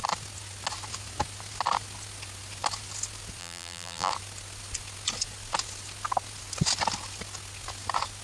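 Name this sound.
reed plates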